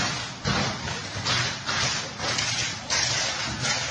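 Hurricane-blown power lines arcing: a rapid run of sudden bursts of crackling hiss, about one every two-thirds of a second, over the steady rush of storm wind and rain.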